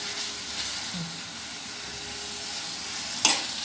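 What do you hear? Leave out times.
Grated beetroot sizzling as it fries in ghee in a steel kadhai, with a steel spoon scraping and clinking against the pan as it is stirred.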